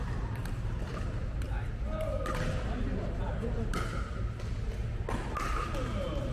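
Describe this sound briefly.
Pickleball rally: many sharp pops of paddles striking the plastic ball and the ball bouncing on the hard court, some in quick runs, in a large indoor hall, with players' voices in between.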